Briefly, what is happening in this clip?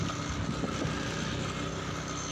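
Motorcycle engine running steadily while riding along, with a constant hum of road noise.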